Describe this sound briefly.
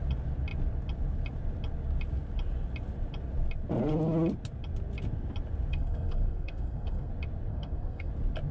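Steady low rumble of a truck driving on snow-covered roads, heard from inside the cab: engine and worn Goodyear all-season tyres.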